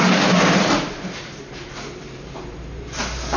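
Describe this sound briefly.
Cardboard shipping box being cut open with a large kitchen knife and its flaps and inner box handled: a series of sharp cardboard knocks and scrapes.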